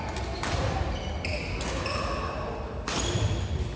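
Badminton rally: sharp racket hits on the shuttlecock at irregular intervals, with short high-pitched sports-shoe squeaks on the wooden court floor, echoing in a large hall.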